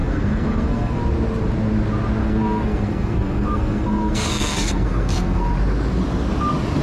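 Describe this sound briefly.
Street traffic.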